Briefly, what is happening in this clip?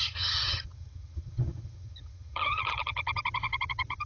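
Barn owls at the nest.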